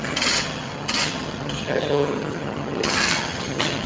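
Low, indistinct voices of people in a meeting room, with a few brief rustling swishes from people shifting and handling things.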